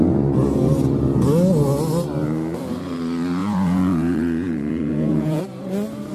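Motocross bike engines revving hard while racing, the pitch climbing and dropping again and again as the riders work the throttle, with a brief dip in loudness near the end.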